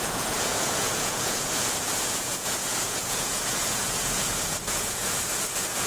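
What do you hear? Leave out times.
Heavy rain pouring down steadily, a dense even hiss of falling water.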